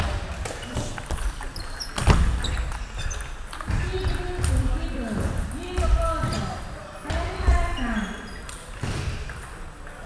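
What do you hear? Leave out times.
Scattered sharp clicks of table tennis balls bouncing off tables and bats in a sports hall, with people talking in the background.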